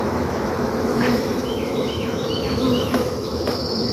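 Honeybees buzzing around an opened hive, a faint steady hum, with a few short high chirps in the middle and a small click about three seconds in.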